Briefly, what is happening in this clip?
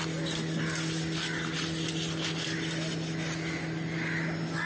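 Street fish-market background: a steady low hum, scattered knocks, and three short harsh calls.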